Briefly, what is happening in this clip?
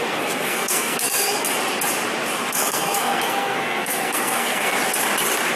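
Épée blades clinking and tapping together in short, scattered strikes as two fencers engage, over the steady murmur of a crowded hall.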